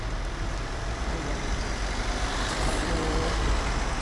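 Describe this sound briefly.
Road traffic: a car driving by, a steady low rumble of engine and tyres.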